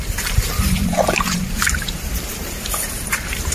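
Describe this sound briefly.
Footsteps in wet mud along a shallow stream, with grass and reed stalks rustling and crackling against the walker.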